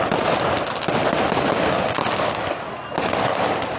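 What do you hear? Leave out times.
Aerial fireworks bursting in a rapid, irregular barrage of bangs and crackling, several going off close together throughout.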